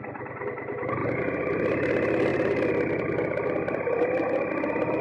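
2017 Triumph Bonneville T100's 900 cc parallel-twin engine running as the motorcycle rides along, steady exhaust pulses that get louder about a second in.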